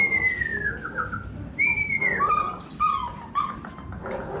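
Phu Quoc Ridgeback puppy whining: a long high falling whine, a second high whine about two seconds in, then three shorter falling whimpers.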